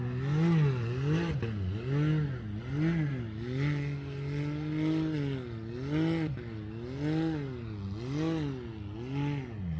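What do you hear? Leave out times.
Side-by-side UTV engine revving up and down over and over while it churns through a deep mud hole.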